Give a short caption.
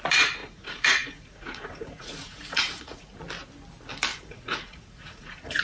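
Close-miked chewing and crunching as a mouthful of raw oyster and fresh leafy greens is eaten, in irregular crisp bursts.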